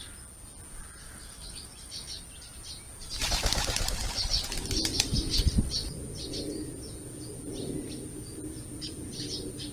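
Common woodpigeon taking off, its wings clattering loudly for about two seconds starting about three and a half seconds in. Small birds chirp briefly throughout.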